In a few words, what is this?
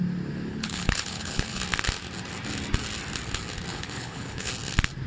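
MIG welder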